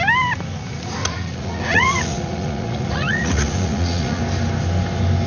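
Newborn Persian kittens mewing: four short, high cries, each rising then falling in pitch.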